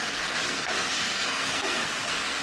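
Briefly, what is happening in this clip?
Sliced longaniza sausage sizzling steadily in hot oil and seasoning in an aluminium caldero, as a wooden spoon stirs it. A few sharp knocks come from the spoon striking the pot.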